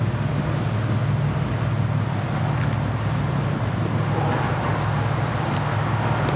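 A steady low engine drone over a hiss of noise, with a few short high chirps about four and a half seconds in and near the end.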